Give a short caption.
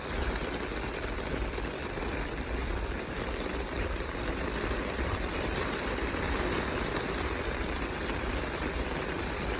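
Heavy rain falling steadily, with runoff water pouring from a drain outlet pipe onto concrete, over a steady low rumble.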